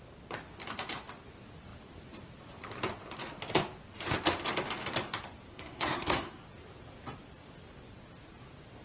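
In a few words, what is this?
guinea pig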